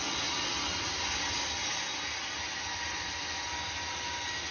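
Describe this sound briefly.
Band sawmill running steadily, its motor and blade making a continuous noise with a thin high whine.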